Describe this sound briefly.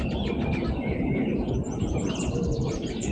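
Many songbirds chirping and singing at once, a busy mixed chorus of short calls and trills.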